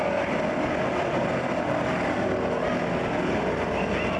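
Twin-propeller airplane engines running steadily, with a dense, even engine hum.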